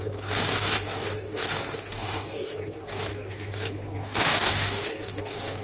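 Thin plastic bag rustling and crinkling in irregular bursts as cats shift about inside it and paw at it, with the loudest rustle about four seconds in.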